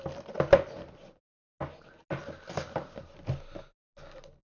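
Cardboard Lego box being handled on a wooden table and its flap torn open, rustling and scraping with scattered knocks, the sharpest about three-quarters of a second in.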